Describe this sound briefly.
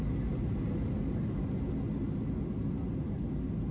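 Boeing 737-800 cabin noise in flight: the steady low roar of the CFM56 turbofans and airflow, heard through the cabin, with a thin steady whine.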